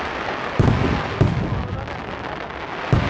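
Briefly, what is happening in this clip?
Aerial firework shells bursting one after another: sharp bangs with crackling between them.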